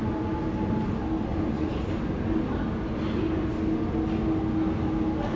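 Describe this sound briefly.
Steady city din: a continuous rumble with a constant low hum that holds one pitch throughout.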